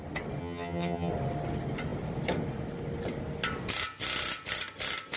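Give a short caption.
Half-inch drive mini air impact wrench (Flexzilla Pro) working on the 21 mm front brake caliper bracket bolts to break them loose.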